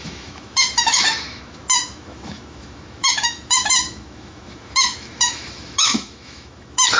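Squeaky plush dog toy squeaking as the puppy bites it: about ten short, sharp squeaks at irregular intervals.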